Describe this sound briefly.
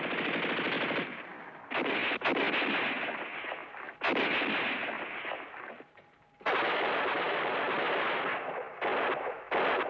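Gunfire on an old film soundtrack: long, dense bursts of machine-gun fire with rifle shots, breaking off briefly a few times and starting up again.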